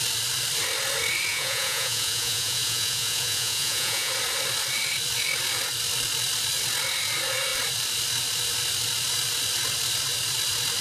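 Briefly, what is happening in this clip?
Belt grinder running with a steel knife blade held against the belt by hand, grinding the bevel freehand. It is a steady grinding hiss and whine, and the sound shifts with each pass of the blade across the belt.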